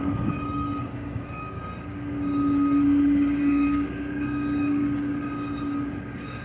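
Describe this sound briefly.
Vehicle reversing alarm beeping repeatedly at an even pace over a steady low engine drone.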